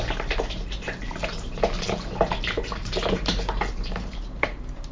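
Hot water poured from an electric kettle into an opened malt extract can, trickling and splashing out of the can into a plastic fermenting bucket below, rinsing the leftover extract into the bucket.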